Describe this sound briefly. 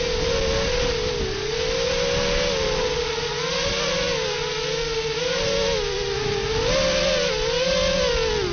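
FPV quadcopter's electric motors and propellers whining as heard by the onboard camera, the pitch rising and falling constantly with throttle changes, over a steady rush of air noise.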